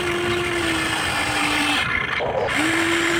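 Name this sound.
toy excavator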